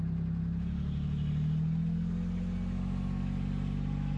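Kubota side-by-side's engine running as it drives along, its pitch rising a little about a second in and then holding steady.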